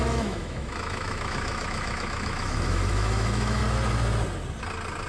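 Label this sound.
engine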